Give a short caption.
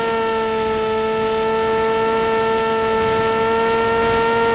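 RC airplane's motor and propeller heard from on board the plane.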